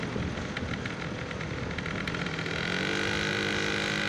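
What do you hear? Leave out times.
Suzuki RC80's two-stroke single-cylinder engine running steadily under way.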